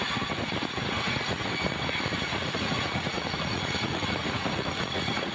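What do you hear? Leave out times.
Sawmill band saw running, its blade ripping lengthwise through a red meranti log with a steady sawing noise.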